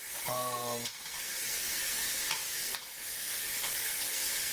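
Steady hissing noise throughout, with a brief low hum about half a second in.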